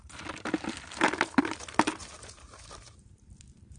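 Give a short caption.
Dry plant stalks rustling and crackling in a wire mesh trap as it is handled.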